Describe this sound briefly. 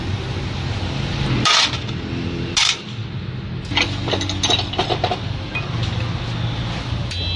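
Small metal parts and tools clinking as they are handled, most likely injection-pump parts during a teardown.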